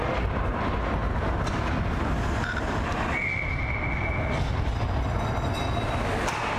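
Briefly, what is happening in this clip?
Ice hockey rink ambience: a steady low rumble and hiss.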